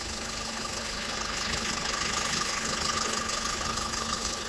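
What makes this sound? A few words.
engine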